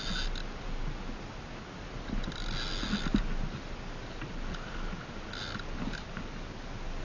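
Fishing reel whirring in three short bursts, each up to about a second long, under the strain of a large fish on the line.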